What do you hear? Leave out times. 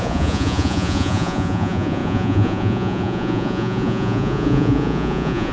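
Motorcycle engine and exhaust running under way, with wind and road rush on the microphone. The engine note climbs slowly as the bike gathers speed.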